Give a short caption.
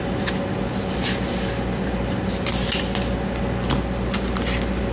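Foil trading cards sliding against each other as a small stack is flipped through one card at a time: several brief, soft scraping swishes over a faint steady hum.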